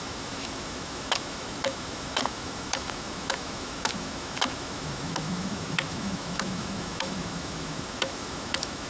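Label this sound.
wood chopping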